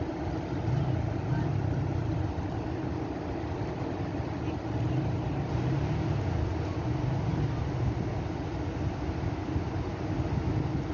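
A motor vehicle engine running steadily over the continuous rush of floodwater pouring across a road.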